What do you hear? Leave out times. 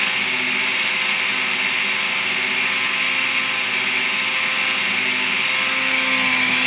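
Arno Power Max 1400 W blender running steadily, its motor whining as the blade churns a thick cake batter of tangerine, eggs, oil and sugar.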